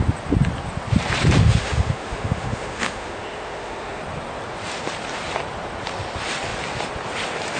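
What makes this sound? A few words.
rustling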